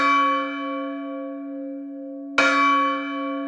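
A deep bell struck twice, about two and a half seconds apart, each strike ringing on in a long, slowly fading hum.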